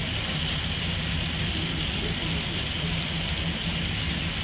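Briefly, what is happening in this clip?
A long string of HO scale ore cars rolling steadily along model track, the many small metal wheels making a continuous, even patter.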